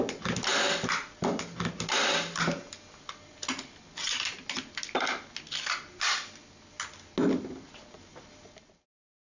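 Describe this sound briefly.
Novus J-19 hand staple gun being reloaded.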